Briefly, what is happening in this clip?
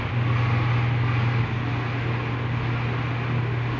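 Steady low mechanical hum over a constant rush of background noise.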